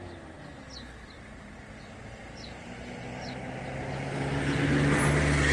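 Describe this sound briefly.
A motor vehicle passes close by.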